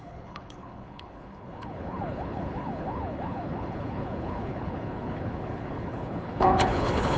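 A siren wailing up and down about twice a second, faint over a steady background hiss, with a few faint clicks before it. Near the end a sudden louder sound with several held tones cuts in.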